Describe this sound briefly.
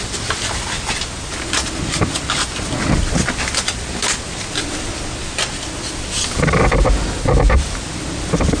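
Handling noises from hands and a small tool working dried flowers into a resin tray mould: scattered light clicks, taps and rustles.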